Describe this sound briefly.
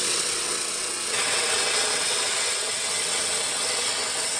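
Abrasive chop saw cutting through steel, a steady grinding whine with a shower of sparks.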